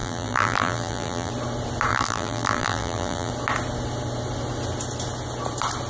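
Button clicks on a Vizio TV remote as the menu is navigated: about ten short, sharp clicks, some single and some in quick runs of two to four.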